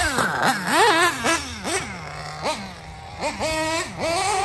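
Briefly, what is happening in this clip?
Picco P3R nitro engine in a Mugen MBX7R 1/8-scale off-road buggy, revving up and backing off over and over as it laps the track.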